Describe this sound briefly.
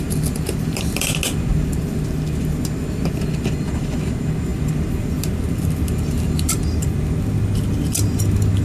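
Fillet knife cutting and scraping through a fish on a plastic cutting board, with scattered sharp taps and clicks of the blade on the board.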